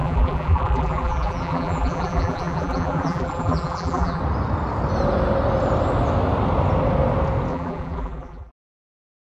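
Outdoor ambience of steady road traffic rumble with small birds chirping over it. Near the end a van passes on the road, its engine tone rising in level, before the sound fades out to silence about eight and a half seconds in.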